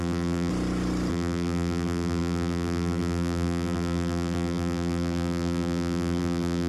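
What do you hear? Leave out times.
Timber Harvester bandsaw mill running with its engine going steadily over a wide hiss.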